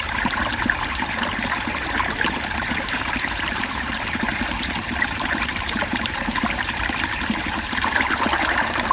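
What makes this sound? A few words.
creek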